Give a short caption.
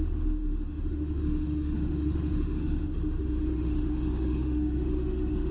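John Deere 7530 Premium tractor's six-cylinder diesel engine running steadily under load, with a faint high whistle above it that wavers up and down in pitch.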